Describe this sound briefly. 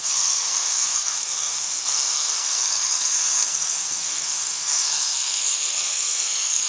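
Electric angle grinder with an abrasive disc grinding a steel axe head.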